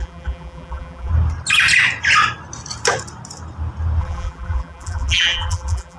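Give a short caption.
Budgerigars giving short, scattered chirps and squawks.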